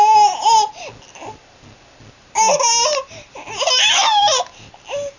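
Baby babbling in high, wavering squeals: three bursts with short pauses between, and a brief last sound near the end.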